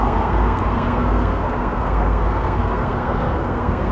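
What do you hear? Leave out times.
Steady low rumble of city traffic from an elevated highway.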